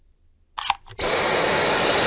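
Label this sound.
vacuum cleaner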